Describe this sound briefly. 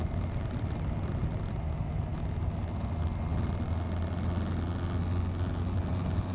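Motorcycle engine running at a steady cruise, with wind and road noise, heard from a camera on the moving bike.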